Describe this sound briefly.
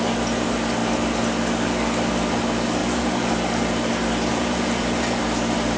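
Steady low hum of aquarium equipment such as a pump, with water moving in the tank.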